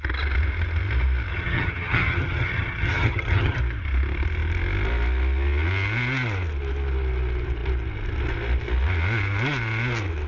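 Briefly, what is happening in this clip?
Enduro dirt bike engine being ridden, revs rising and falling repeatedly as the throttle is opened and closed.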